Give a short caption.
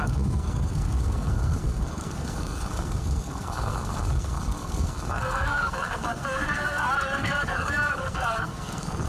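Bullock cart race passing close: a steady low rumble of engine and wind noise.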